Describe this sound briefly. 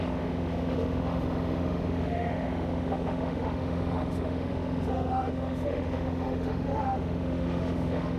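Small propeller plane's piston engine droning steadily, heard from inside the cabin in flight, with indistinct voices over it.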